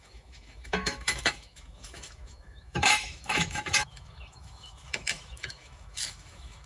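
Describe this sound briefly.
Scattered metal clanks and knocks from a trolley jack and a steel axle stand being worked under a car.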